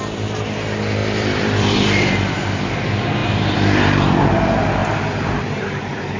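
Motor scooters passing close by on a road, each engine swelling and fading as it goes past, with the loudest passes about two and four seconds in, over a steady hum of engines.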